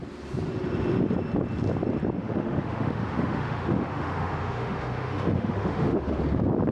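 Propane-powered forklift engine running as the truck drives and turns, with frequent short clicks and rattles over the steady drone.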